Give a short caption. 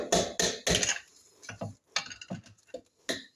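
Quick, light hammer taps on a large screwdriver used as a drift between the crankshaft flange and a Norton Commando's aluminium crankcase, easing the cases apart.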